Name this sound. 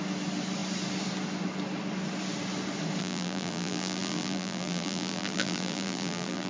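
machine hum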